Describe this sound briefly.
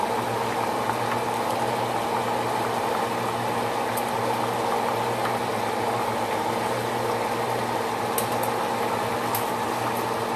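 Water boiling in a pan with raw rice heaped in it, a steady bubbling over a steady low hum.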